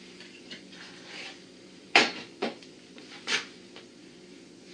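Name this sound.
handling noise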